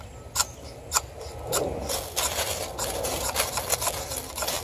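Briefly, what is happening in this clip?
Ferrocerium rod scraped with the sharp 90-degree spine of a PKS Kephart XL carbon-steel knife, striking sparks onto tinder.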